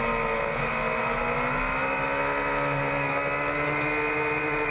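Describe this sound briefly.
Suzuki GSX-R750 K6 inline-four sport bike engine heard from on board at racing speed. Its pitch climbs and drops again and again as the rider accelerates, shifts and backs off through the corners.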